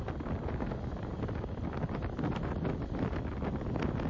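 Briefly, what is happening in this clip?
Motorcycle riding at speed on a rough dirt road: heavy wind buffeting the microphone over the engine, with many small knocks and rattles from the bumpy surface.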